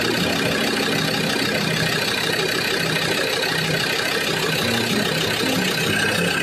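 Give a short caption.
Land Rover Discovery 2 Td5 five-cylinder turbodiesel engine idling steadily, freshly restarted after its fuel pressure regulator was rebuilt, while it is checked for diesel leaks.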